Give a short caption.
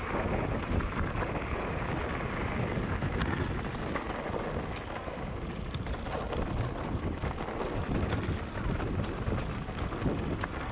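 Wind buffeting the microphone of a camera on a moving mountain bike, mixed with the rumble and rattle of riding over a rough, stony track, with a couple of sharp knocks.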